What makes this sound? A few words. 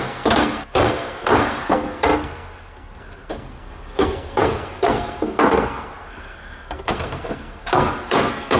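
power steering pump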